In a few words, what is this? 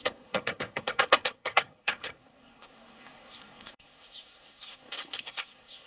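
arc welder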